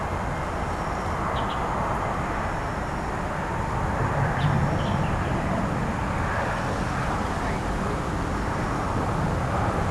Taitung Forest Park, Taiwan - Fighter flight traveling through
Fighter flight traveling through, The distant sound of traffic, Zoom H6 M/S